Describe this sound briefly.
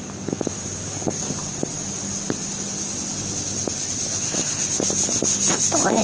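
Pressure cooker hissing softly and building up.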